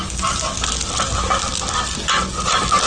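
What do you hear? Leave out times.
Egg-coated bread sandwich sizzling in oil on an iron tawa, with a metal spatula scraping and clicking against the pan as it is slid under the sandwich.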